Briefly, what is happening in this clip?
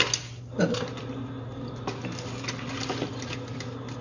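Food containers and eating utensils clattering on a table as they are handled.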